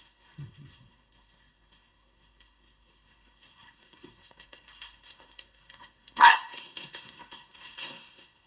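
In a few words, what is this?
dog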